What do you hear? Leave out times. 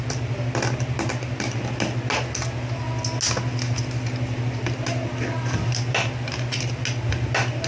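Small irregular clicks and taps of a precision screwdriver and small metal tools working the screws of a smartphone's mainboard cover, over a steady low hum.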